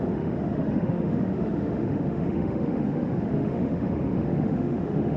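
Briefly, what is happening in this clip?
Kawasaki Vulcan S 650 motorcycle cruising at steady highway speed.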